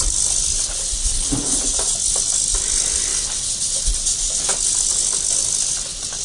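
MG90S micro servos of a small quadruped robot whirring as the robot gyrates its body in circles over its legs: a high, hissing buzz with a few faint ticks, changing about six seconds in.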